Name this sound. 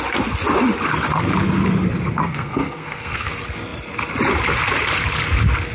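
water splash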